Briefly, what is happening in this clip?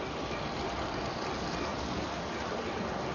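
Vintage tinplate toy train running past on three-rail track: a steady rolling rumble and motor hum.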